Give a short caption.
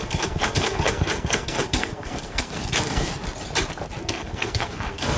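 Wire whisk beating porridge in a stainless steel saucepan: a fast, continuous clatter of the wires clicking and scraping against the metal pot.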